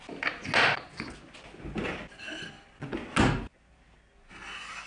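Small wooden blocks handled and set down on a wooden workbench: a few sharp wood-on-wood knocks, the loudest about three seconds in, with quieter rubbing and shuffling between. Near the end, a faint scratch of a pencil marking the wood against a small square.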